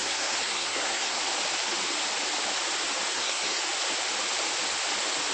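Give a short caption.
Waterfall running steadily, an even, unbroken hiss of falling and rushing water.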